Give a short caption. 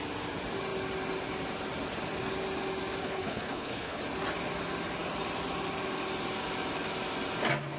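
A 2003 JCB 3CX backhoe loader's four-cylinder diesel engine runs steadily while the backhoe arm and stabilisers are worked hydraulically.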